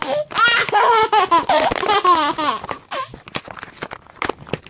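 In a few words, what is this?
laughter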